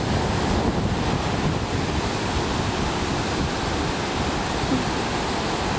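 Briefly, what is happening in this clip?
Ocean surf breaking and washing in without a break, with gusty wind buffeting the microphone.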